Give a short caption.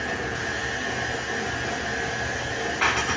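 KitchenAid stand mixer with its paddle attachment running steadily, beating butter, sugar and egg, its motor giving a steady whine.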